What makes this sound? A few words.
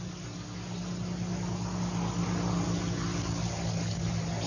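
engine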